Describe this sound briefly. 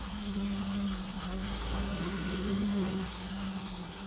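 Vehicle engine running hard, its pitch rising and falling a few times as the throttle is worked.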